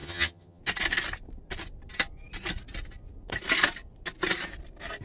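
A metal digging tool scraping and clinking into stony earth and rock: about ten irregular strokes, some sharp clinks and some longer scrapes, as a pit is dug out by hand.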